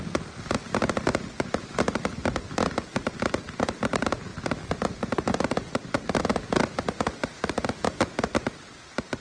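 Fireworks display with aerial shells bursting overhead: a dense, rapid run of sharp bangs and pops that thins out about eight and a half seconds in.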